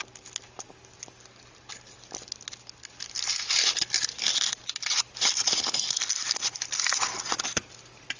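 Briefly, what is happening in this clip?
Foil wrapper of a Kinder Surprise chocolate egg being peeled off by hand: short bursts of crinkling and tearing.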